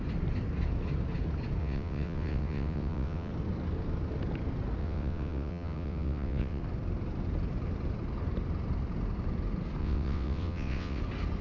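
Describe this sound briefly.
City street traffic ambience.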